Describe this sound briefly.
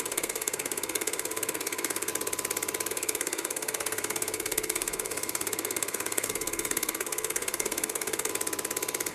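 Cine film projector running: the steady mechanical whir and chatter of the film-advance mechanism, over a constant hiss and a thin steady tone.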